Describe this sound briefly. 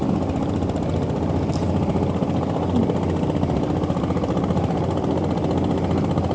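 Small fishing boat's engine running steadily at low trolling speed, an even, rapid low chug.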